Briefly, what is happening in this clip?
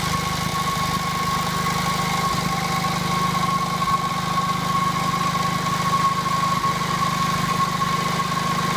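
J.A.P. Model 55 engine of a generator set running steadily at an even speed, with a steady high-pitched whine alongside.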